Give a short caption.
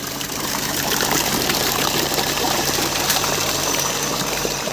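Electric monoblock water pump at a well running, with water gushing and splashing from its outlet pipe. It is pumping again after a new foot valve was fitted.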